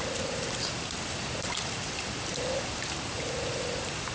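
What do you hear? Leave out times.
Outdoor ambience by the water.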